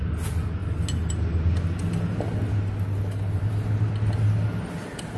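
A low, steady engine hum that dips briefly about five seconds in, with a few light metallic clinks from the steel parts of a hydraulic PTO gear pump being handled during assembly.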